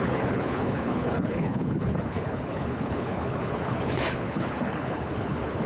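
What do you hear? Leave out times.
Aerial firework shells bursting during a professional fireworks display.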